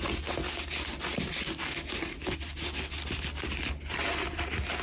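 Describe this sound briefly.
A rolled diamond painting canvas being unrolled and handled, its stiff sheet and protective film crinkling and crackling, with a few louder snaps.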